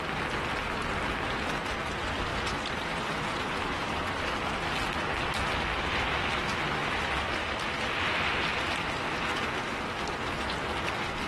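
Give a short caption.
Soft, steady rain falling, with scattered drop ticks.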